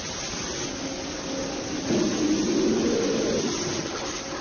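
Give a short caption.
Ultra-high-pressure abrasive waterjet cutting head running on a 94,000 psi pump and cutting a test part: a loud, steady hiss of the jet.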